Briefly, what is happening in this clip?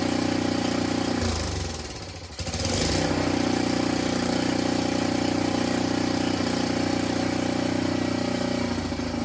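Briggs & Stratton 6 HP Intek single-cylinder engine on a pressure washer running steadily at speed.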